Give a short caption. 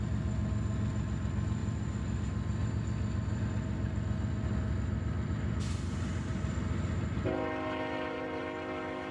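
Several Union Pacific diesel-electric freight locomotives passing at close range, their engines a steady deep rumble.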